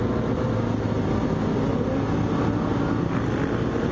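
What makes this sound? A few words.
motorcycle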